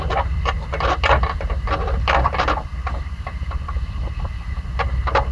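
Pomsky puppy gnawing and mouthing a rubber ball: a run of irregular short clicks and scrapes, a few louder ones, over a steady low rumble.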